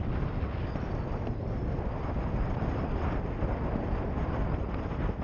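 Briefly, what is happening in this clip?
Wind rushing over the microphone of a motorcycle-mounted camera at road speed, a loud, steady rumbling noise that buries the bike's engine and tyre sound.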